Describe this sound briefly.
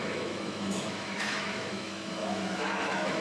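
Deratech Technica Plus 250-ton CNC hydraulic press brake running with a steady hum while it cycles through bends. Scattered clicks and knocks come from the steel sheet being handled and bent.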